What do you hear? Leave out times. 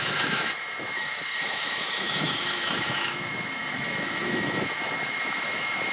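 Wood lathe running with a steady high whine while a hand-held gouge cuts into the spinning wood blank in repeated scraping strokes.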